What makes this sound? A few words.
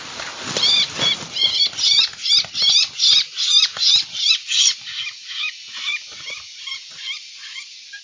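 bird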